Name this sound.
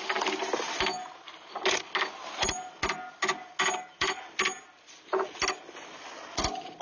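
hand tools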